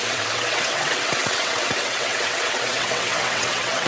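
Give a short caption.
Steady rush of running stream water, with a few light knocks.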